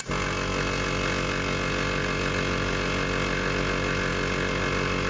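Sparmax ARISM AC66HX oil-less piston airbrush compressor switching on abruptly about a quarter second in, then running steadily with an even pulsing. It settles at about 13–14 psi on its gauge.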